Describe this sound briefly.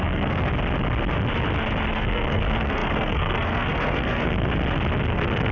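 Honda CBR1000RR's inline-four engine running at cruising speed on the road, under heavy wind noise on the bike-mounted microphone.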